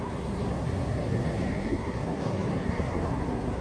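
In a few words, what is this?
ocean waves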